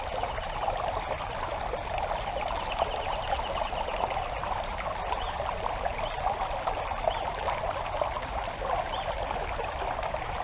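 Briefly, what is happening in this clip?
River water flowing and trickling steadily, an even, unchanging rush of running water.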